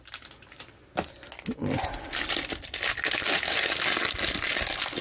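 Plastic-foil wrapper of a baseball card pack being torn open and crinkled by hand, a dense crackle that starts about a second in and grows louder.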